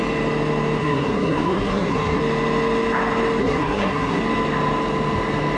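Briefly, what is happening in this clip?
Diesel power pack of a Goldhofer PST/SL-E self-propelled modular trailer, a 207 kW Cummins, running with a steady humming drone of several constant tones.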